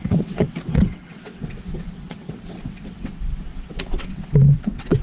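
Footsteps across a boulder field: irregular knocks and scrapes of boots on loose rock, with heavier thumps about half a second in and near the end.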